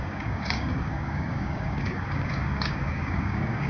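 Steady outdoor background rumble by a wide river, with a few faint, short high chirps scattered through it.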